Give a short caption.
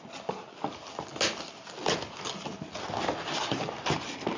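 Cardboard and paper packaging of a fragrance gift box being handled and worked open: rustling, scraping and sharp clicks.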